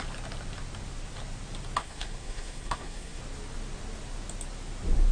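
Typing on a computer keyboard: scattered single keystrokes at an unhurried pace, with a low thump near the end.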